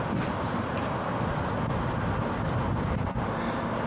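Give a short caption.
Outdoor city background noise: a steady low rumble of distant traffic mixed with wind on the microphone, broken by a few brief dropouts.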